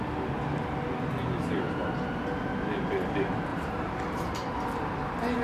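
Steady background noise with a faint hum running through it, and muffled voices now and then.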